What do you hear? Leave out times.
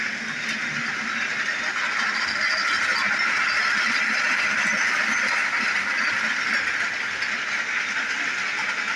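Battery-powered motorized toy train engines whirring steadily as they pull their cars around a plastic track. The whir swells and fades slowly as the trains move nearer and farther.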